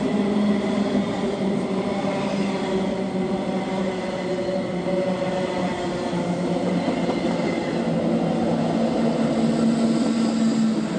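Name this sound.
freight train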